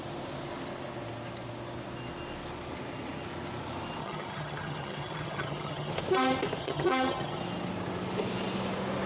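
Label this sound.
truck engine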